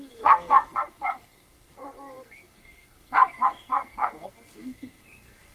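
A dog barking in two quick runs of about four barks each, the first starting about half a second in and the second about three and a half seconds in.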